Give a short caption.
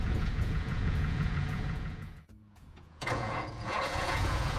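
A 1953 Ford Crestline Sunliner's 239 cubic inch flathead V8 running as the car drives slowly.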